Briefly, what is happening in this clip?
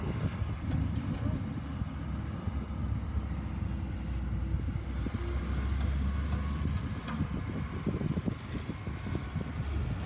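Diesel engine of a large four-wheel-drive John Deere tractor running steadily under load as it drives across the pad and up the haylage pile in a bunker silo.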